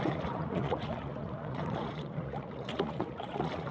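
Wind on the microphone and sea water moving around a small outrigger fishing boat, with a steady low rumble and a few sharp knocks, about a second in and near three seconds in, as the handline is hauled.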